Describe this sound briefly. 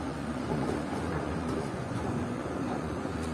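A motor vehicle engine running steadily with a low hum.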